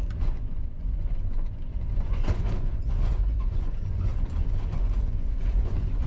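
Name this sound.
excavator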